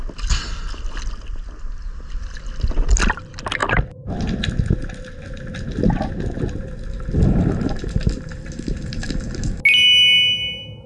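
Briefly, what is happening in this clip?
Water sloshing and gurgling around a freediver at the surface.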